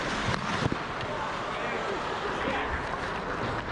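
Ice hockey game heard from a goalie's helmet camera: a steady rink noise of skating and play, with a couple of sharp knocks under a second in and faint distant voices.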